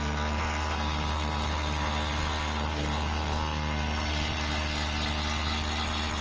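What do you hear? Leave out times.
Needle scaler hammering on a Toyota Hilux's steel rear chassis rail, a steady buzzing rattle as it knocks off flaky paint and loose surface rust.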